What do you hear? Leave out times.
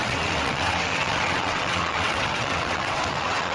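Model railway train running on its track: a steady whirring clatter of the motor and wheels on the rails with a low hum underneath.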